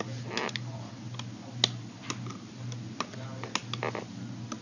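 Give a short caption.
Light, irregular clicks and taps as rubber bands are hooked off the plastic pegs of a Rainbow Loom with a metal-tipped hook, over a faint steady low hum.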